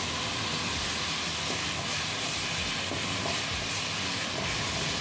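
Chopped bell peppers, red onion and green chillies sizzling with a steady hiss in hot oil in a steel pan over a high flame, a spoonful of vinegar just added, while a silicone spatula stirs them.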